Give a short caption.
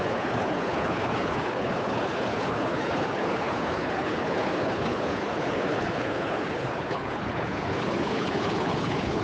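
A swollen, muddy river rushing through whitewater: a steady noise of fast, churning floodwater.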